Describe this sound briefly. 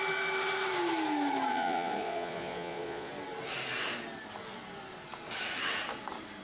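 Vacuum cleaner motor driving a homemade PVC pneumatic tube system.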